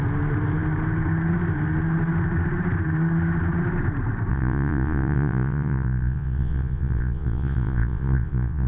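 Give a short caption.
Junior racing quads (youth ATVs) running flat out, their small engines revving.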